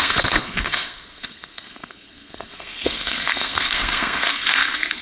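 A quick cluster of sharp firework pops and cracks in the first second, then footsteps crunching in snow from about three seconds in.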